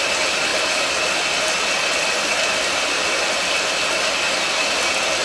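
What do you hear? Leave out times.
Shower running: a steady hiss of water spray that does not change, with a faint steady high tone in it.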